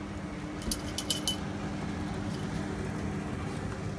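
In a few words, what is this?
machine hum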